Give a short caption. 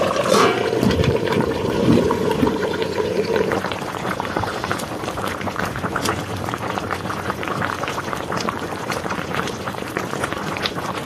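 Chicken curry gravy bubbling as it simmers in a metal pan.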